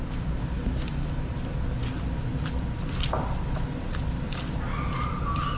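A metal utensil stirring and folding crab meat into a moist cracker-crumb stuffing in a glass bowl: soft squishing with scattered light clicks against the glass, one sharper click about halfway through.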